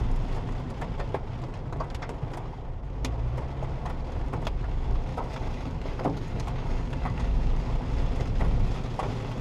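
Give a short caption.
Heavy rain pounding on a moving car's windshield and roof, heard from inside the cabin, over steady wet-road tyre noise, with scattered sharp ticks of drops striking the glass.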